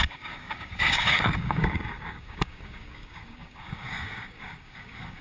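Mountain bike riding on tarmac, heard with wind on the microphone: a steady rushing noise with scattered sharp clicks and knocks from the bike. It is loudest in the first two seconds.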